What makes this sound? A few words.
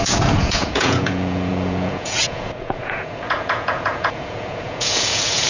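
gas burner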